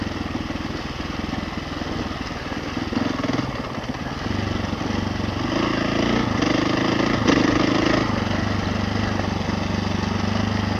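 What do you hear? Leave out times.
Off-road motorcycle engine running at low revs while riding a dirt trail.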